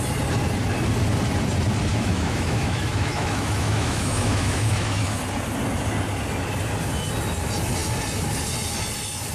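Double-stack intermodal freight cars of a Norfolk Southern train rolling past: steady loud wheel-on-rail noise with a faint thin squeal from the wheels.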